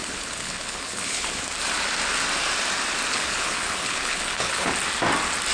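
Black bean sauce with vegetables sizzling in a frying pan as water is added, the sizzle growing louder about two seconds in. A short knock comes about five seconds in.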